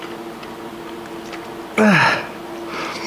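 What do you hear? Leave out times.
A Samoyed's 'woo-woo' vocalizing: short yowling calls that each slide down in pitch.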